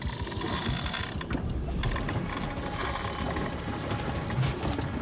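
Daiwa Saltiga 14000 spinning reel working under heavy load from a hooked yellowfin tuna, its gears and drag making a steady mechanical sound.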